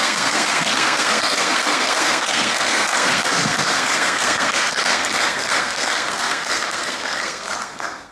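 Congregation applauding, the clapping slowly dying down, then cutting off abruptly near the end.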